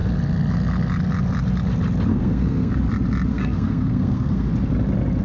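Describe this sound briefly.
Several ATV engines running in a steady low drone.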